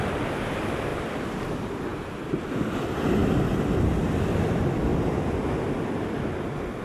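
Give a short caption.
Sea surf breaking and washing over a rocky shore, surging louder and easing in waves, with wind rumbling on the microphone.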